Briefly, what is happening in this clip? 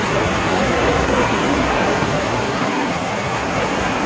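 Waves washing onto a freshwater lake beach in a steady rush that slowly swells and eases.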